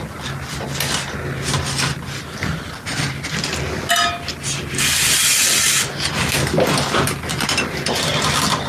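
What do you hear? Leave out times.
Handling noise close to a phone's microphone: rustling of fabric with scattered clicks and knocks.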